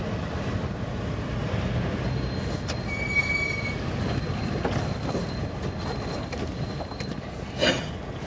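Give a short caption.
Street traffic heard from a moving vehicle: a steady rumble of engines and tyres as a lorry passes close.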